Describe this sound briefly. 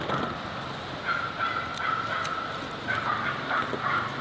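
Ginger roots being picked out of loose soil and dropped into a woven bamboo basket: scattered light knocks, clicks and rustling. A wavering high-pitched sound runs in the background.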